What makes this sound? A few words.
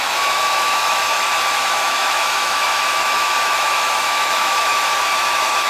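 hair dryer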